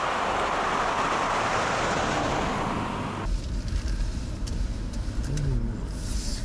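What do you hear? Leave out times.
Toyota Tacoma pickup approaching on a wet road.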